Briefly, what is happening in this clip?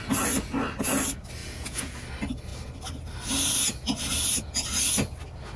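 Steel block-plane blade rubbed back and forth on the 6000-grit face of a combination whetstone.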